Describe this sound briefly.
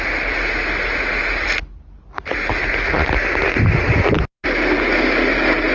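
Steady rushing of a fast river and wind in a snowstorm.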